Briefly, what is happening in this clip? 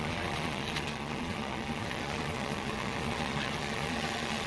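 Tractor engine and a tractor-mounted elephant grass cutter-chopper running steadily under load as it cuts, chops and blows tall grass: a continuous engine hum with a dense hiss of chopping over it.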